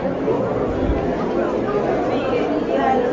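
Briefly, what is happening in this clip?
Indistinct talk of many people in a busy supermarket, steady throughout, with no single voice standing out.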